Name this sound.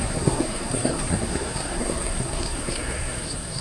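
horse hooves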